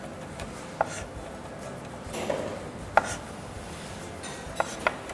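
Chef's knife chopping fresh herbs on a plastic cutting board: a few separate, sharp knife taps on the board, spaced a second or two apart.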